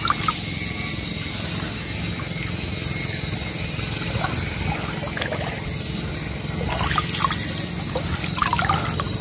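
Lake water trickling and splashing lightly as a gill net is lifted and pulled along the surface, over a steady low rumble. Small splashy drips come and go, busiest toward the end.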